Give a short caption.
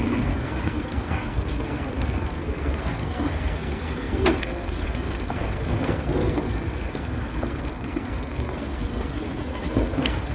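City street ambience: a steady low hum of traffic.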